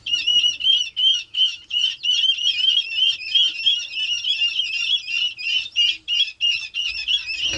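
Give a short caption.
A brood of ring-necked pheasant chicks and guinea fowl keets peeping.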